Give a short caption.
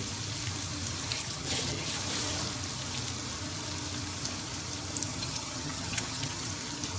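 Battered chicken nuggets deep-frying in the oil of a commercial fryer: a steady bubbling sizzle dotted with small crackles.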